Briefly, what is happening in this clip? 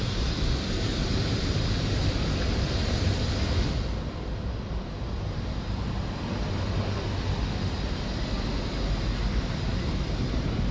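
Steady city street noise: a low rumble of traffic and wind on the microphone, with no distinct events.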